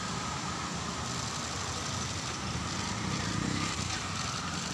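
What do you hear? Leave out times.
Steady road-traffic noise on a wet street, with a vehicle engine idling close by and faint voices in the background.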